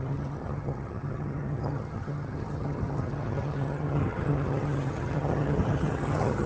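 Boat under way on twin OXE 300 hp diesel outboards: a steady low rumble of the engines and the hull running through chop, mixed with wind buffeting the microphone, growing louder over the stretch.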